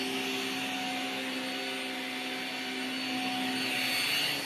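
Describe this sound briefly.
Upright vacuum cleaner running on carpet.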